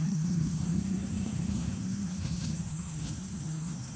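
A steady low motor hum with a steady high hiss above it, and two brief high chirps a little past halfway.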